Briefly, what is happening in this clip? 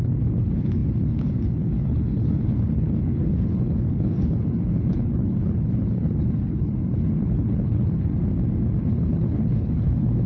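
Boeing 737 airliner heard from inside the passenger cabin: a loud, steady low rumble of the jet engines and rushing air.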